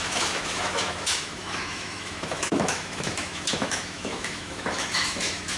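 Aluminium foil crinkling and rustling as foil-covered roasting trays are handled, with irregular knocks of the trays and footsteps on a hard kitchen floor.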